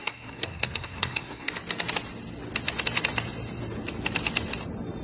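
Typewriter keys clacking in about five quick bursts of strikes with short pauses between, over a low steady hum. Near the end the clacking stops and a steady hiss takes over.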